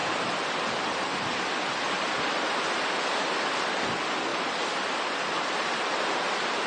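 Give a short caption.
Hurricane wind and driving rain over flooded water, a steady rushing noise.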